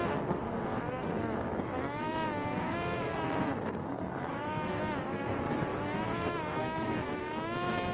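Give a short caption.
Parrot Disco fixed-wing drone's electric motor and propeller whining with a buzz, its pitch wavering up and down with throttle.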